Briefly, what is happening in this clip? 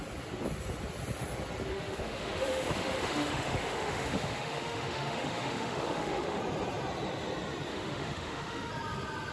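London Underground Victoria line 2009 Stock train running into the platform and braking to a stop.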